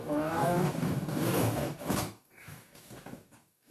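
Scissors slitting the packing tape on a cardboard box: a scraping rip lasting about a second and a half, then a short sharp crackle about two seconds in, followed by faint taps of cardboard being handled.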